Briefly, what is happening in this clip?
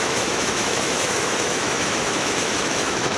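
Steady rushing wind and road noise from a moving vehicle.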